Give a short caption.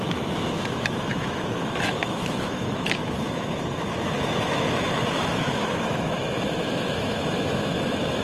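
A ferro rod scraped over a gas canister stove burner, giving a few sharp strikes.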